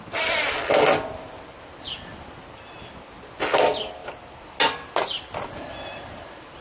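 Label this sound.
impact driver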